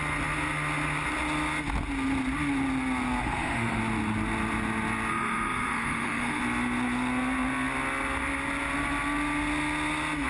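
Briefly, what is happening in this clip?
Formula BMW single-seater's 1.2-litre four-cylinder engine at racing speed, heard onboard.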